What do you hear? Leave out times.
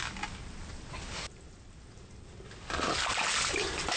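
Ice scoop skimming slush and ice chips in an ice-fishing hole: water sloshing and splashing in a series of strokes.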